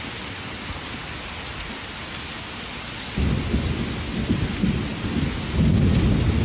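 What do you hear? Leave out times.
Heavy rain pouring steadily, with thunder rumbling low.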